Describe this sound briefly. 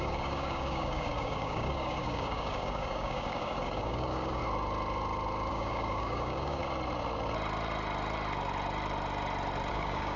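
Single-cylinder air-cooled engine of a 1901 Indian Camelback replica motorcycle running on the move, heard up close from a camera mounted on the bike.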